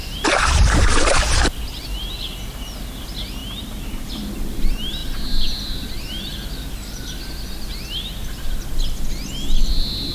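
A short rush of water poured from a small clay pot, about half a second in. Then birds chirping over a faint steady hiss.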